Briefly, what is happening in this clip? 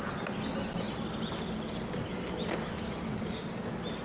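Outdoor ambience with small birds chirping in short rising and falling calls over a steady low background hum.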